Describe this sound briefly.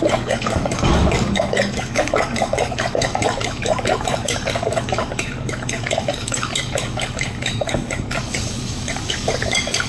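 A fork beating raw eggs in a glass mixing bowl: rapid, continuous clinking and tapping of the tines against the glass.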